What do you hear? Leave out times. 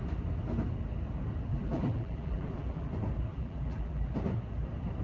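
A JR West 323 series electric commuter train running, heard from inside its leading car: a steady low rumble of wheels on rails, with frequent short knocks from the track.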